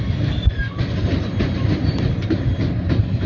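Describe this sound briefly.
Spinning kiddie carnival ride running, a steady low rumble from its drive machinery, with scattered clicks and brief high squeaks.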